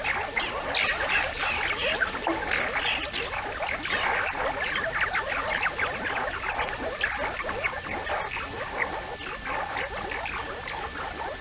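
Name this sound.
mongoose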